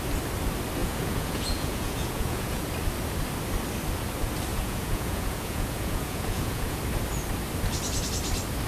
Soundscapes > Nature
20250910 15h00 Gergueil North water spot (Q4)
Subject : Ambience recording from a water source in a northern field at Gergueil. Date YMD : 2025 September 10 starting 15h00 Location : Gergueil 21410 Bourgogne-Franche-Comte Côte-d'Or France Hardware : Zoom H2n XY mode. Weather : Processing : Trimmed and normalised in Audacity.
21410, afternoon, Bourgogne, Bourgogne-Franche-Comte, Cote-dOr, country-side, field, France, garden, Gergueil, H2n, pond, rural, XY, Zoom